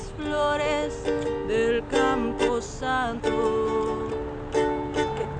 Merida - Mexique
À l'entrée du "Passage de la Révolution", quelques minutes avec Cecia Dominguez
27 October 2021, 11:30